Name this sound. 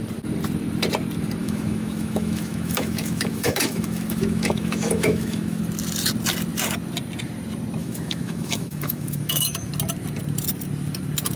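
hand tools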